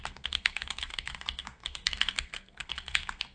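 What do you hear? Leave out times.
Steady, fast typing on a Cycle7 gasket-mounted mechanical keyboard with lubed Cherry MX Brown tactile switches, an aluminium plate, foam dampening and PBT keycaps: a dense, unbroken stream of keystrokes.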